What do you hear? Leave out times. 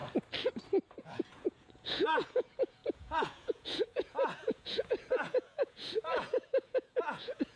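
A man grunting and gasping hard with every breath while pushing a loaded Prowler push sled flat out.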